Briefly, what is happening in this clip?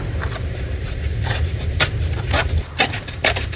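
Pink pearlescent cardstock being handled and torn by hand into a small strip: faint, scattered rustles and small crackles of paper.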